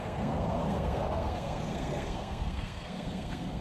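Steady low rumbling noise with no distinct events.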